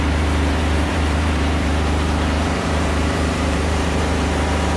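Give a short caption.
Wood-Mizer LT40 Wide portable bandsaw mill running steadily, its engine humming while the band blade saws along a butternut log.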